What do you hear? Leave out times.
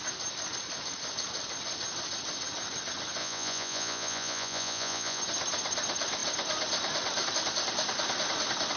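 Steam traction engine running, its exhaust chuffing rapidly up the smokestack over a steady high hiss of escaping steam.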